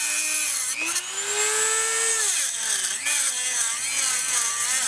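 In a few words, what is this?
rotary tool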